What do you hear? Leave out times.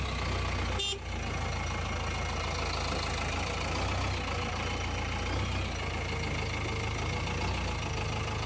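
JCB backhoe loader's diesel engine running steadily at work, with a deep low hum throughout.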